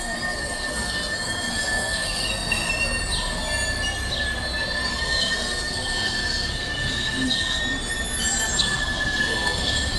C. Ignacio Rayón, Obregon, León, Gto., Mexico - Tortillería “El Globo” grabada desde la cuadra de enfrente y una Combi pasando al final.
Tortilleria "El Globo" was recorded from the block in front and a Combi passed by at the end of the recording.
I made this recording on june 5th, 2022, at 8:14 p.m.
I used a Tascam DR-05X with its built-in microphones and a Tascam WS-11 windshield.
Original Recording:
Type: Stereo
Esta grabación la hice el 5 de junio de 2022 a las 8:14 horas.